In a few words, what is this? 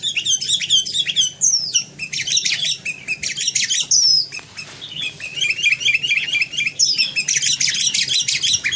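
bulbul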